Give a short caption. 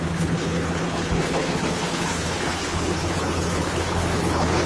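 Mercedes-Benz G-Class wading through water: its engine runs with a low steady hum under the wash and splash of water pushed along its body, growing louder as it comes closer.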